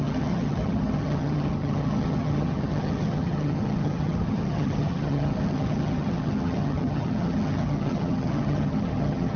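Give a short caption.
Pesa Link DB class 633 diesel multiple unit running steadily, heard from on board: a constant low drone of the diesel engine and the running gear.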